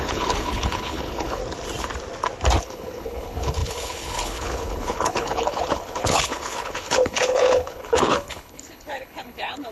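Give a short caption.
Onewheel electric board rolling over a dirt trail: a steady rumble of the tyre on gravel with a faint hum, broken by several sharp knocks from bumps.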